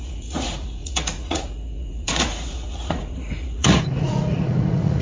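Metal tongs clicking and scraping on an air fryer's wire mesh tray: a handful of light, scattered clicks over about four seconds. A sharp, loud click comes just before four seconds in, and a steady low hum follows.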